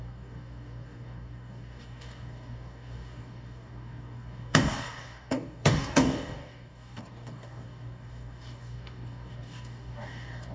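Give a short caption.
Pneumatic riveting tool setting a rivet.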